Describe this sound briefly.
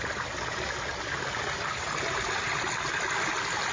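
Water pouring from a stone spout into a shallow pool, splashing steadily.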